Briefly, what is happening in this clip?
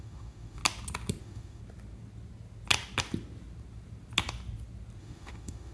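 Sharp small plastic clicks from handling lip gloss tubes and wand caps.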